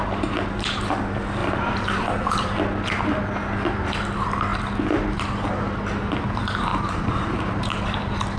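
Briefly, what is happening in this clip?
A person chewing crunchy food with the mouth closed, close to a lapel microphone: a run of irregular, crisp crunches.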